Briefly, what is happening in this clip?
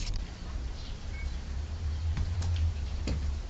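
A few faint, scattered clicks and light knocks.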